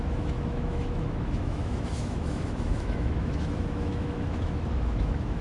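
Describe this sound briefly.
Wind buffeting the microphone in a loud, uneven low rumble.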